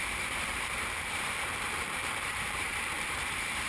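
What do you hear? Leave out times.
Freefall wind rushing over a skydiving camera's microphone.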